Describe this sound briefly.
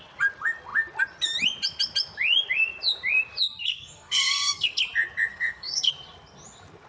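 Bali myna calling.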